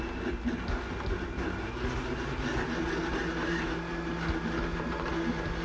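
High-powered kitchen blender running, its blades chopping cilantro, green chili and lime juice into a chutney; its note shifts about two and a half seconds in.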